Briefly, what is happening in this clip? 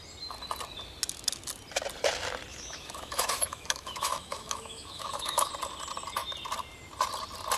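Irregular clicks and crunches of a homemade plastic-tube hand seeder being pushed into damp garden soil and pulled out again, its beak opening to drop green bean seeds, as the row is sown.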